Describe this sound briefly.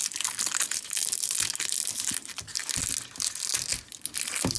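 Clear plastic wrapping crinkling and crackling as hands peel it away from a rolled diamond painting canvas.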